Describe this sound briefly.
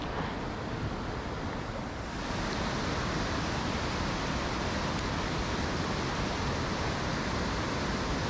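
Water pouring over a concrete dam spillway.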